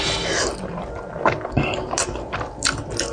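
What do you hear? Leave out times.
A person eating spaghetti close to the microphone.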